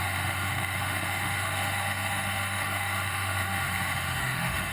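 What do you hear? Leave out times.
Classic racing sidecar outfit's engine at speed, heard on board.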